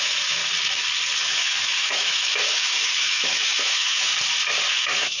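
Chopped tomatoes and onions sizzling in hot oil in a non-stick kadai, with a spatula stirring and clicking against the pan. The sizzle dies down near the end.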